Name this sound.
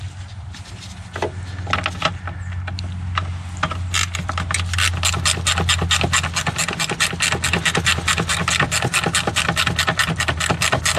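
mechanical clicking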